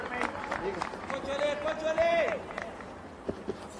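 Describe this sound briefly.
Open-air cricket-ground field sound.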